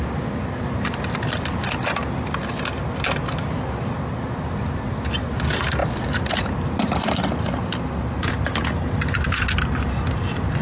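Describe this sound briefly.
Small plastic toy trucks being handled: scattered light clicks and short rattles as they are picked up, turned in the hand and set down, over a steady low hum.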